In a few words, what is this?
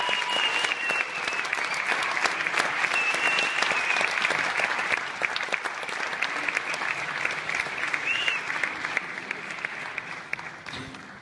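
audience applause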